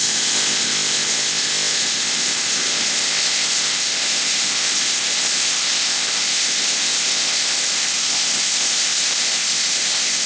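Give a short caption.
Broth and cornstarch sauce simmering in a hot wok with a steady hiss as it starts to thicken.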